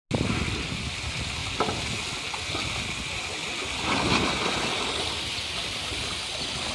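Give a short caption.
Steady rushing, splashing water of a polar bear's pool as the bear swims and plays with a ball.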